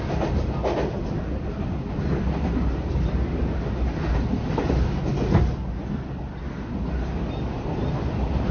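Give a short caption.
Passenger train running at speed, heard from inside a carriage: a steady rumble of wheels on rails, with a clack now and then as the wheels cross rail joints.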